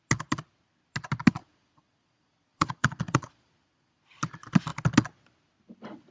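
Typing on a computer keyboard: four quick runs of keystrokes with short pauses between them.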